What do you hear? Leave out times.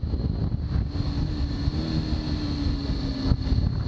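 2003 Kawasaki ZX-6R's inline-four running through a full Hindle titanium exhaust, heard from the rider's position with heavy wind rush over the microphone.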